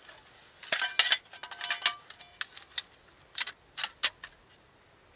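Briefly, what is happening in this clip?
A small folding steel box stove being handled and loaded with sticks and wood, metal clinking and rattling.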